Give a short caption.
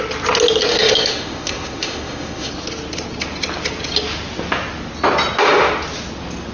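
Electrical connectors and a wiring harness being fitted by hand around an engine's alternator: scattered light clicks, clinks and rustles of plastic and metal.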